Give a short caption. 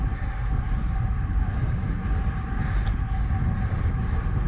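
Wind rushing over a handlebar-mounted GoPro and tyre noise from a road bike riding on Specialized Roval Rapide CLX64 deep-section carbon wheels at about 30 km/h. It is a steady loud rumble with a thin steady hum above it.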